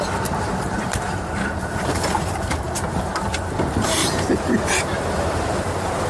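Knife clicking and scraping on a fish on a market cutting table: scattered sharp knocks, a loud one about half a second in and a quick run of three or four near the end, over a steady background rumble.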